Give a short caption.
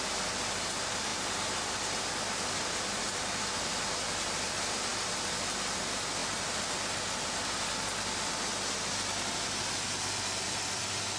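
Industrial wide-belt sanding machine running steadily, with a constant hiss and hum as a poplar snowboard core is fed through on its conveyor belt.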